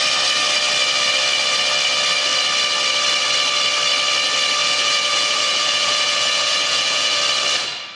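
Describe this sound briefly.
The 1972 Chevelle's engine being spun over by a motor to check pushrod rotation.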